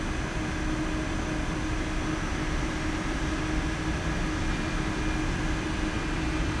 station ambience, ICE high speed train arrives and stops with heavily squeaking brakes
(Sony PCM D50, DPA4060)
Limburg, Germany, 29 October 2014, 12:15